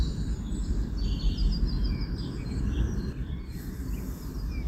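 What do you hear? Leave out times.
Small songbirds chirping and singing, with several quick trills of rapidly repeated high notes, over a steady low rumble of outdoor background noise.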